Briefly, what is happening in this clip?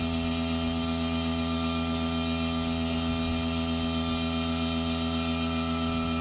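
A motor running steadily with a constant drone.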